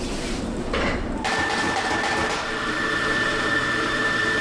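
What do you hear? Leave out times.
Egg omelette roll sizzling on a flat-top griddle, with metal utensils and pans clattering.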